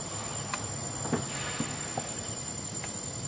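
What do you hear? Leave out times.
Steady high-pitched drone of insects.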